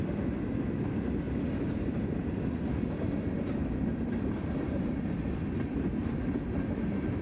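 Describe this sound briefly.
Freight train cars rolling past over a grade crossing: a steady rumble of wheels on the rails. A crossing bell rings faintly above it.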